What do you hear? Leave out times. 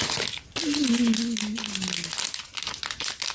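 A phone case's plastic packaging bag being handled and opened.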